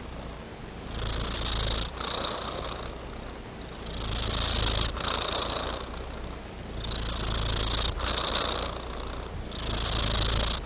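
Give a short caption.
Domestic tabby cat purring close up.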